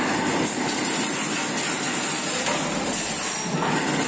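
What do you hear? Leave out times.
Heavy-duty cam-type chain link fence machine running, a loud continuous mechanical clatter.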